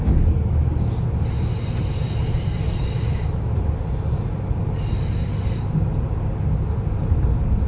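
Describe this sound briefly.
Class 317 electric multiple unit running, heard from on board: a steady low rumble of the train on the track.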